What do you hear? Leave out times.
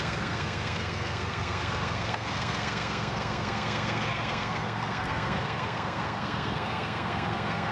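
Norfolk Southern freight train passing.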